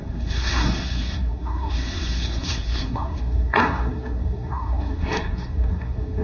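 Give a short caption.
Small decorative objects being handled and set down on a shelf.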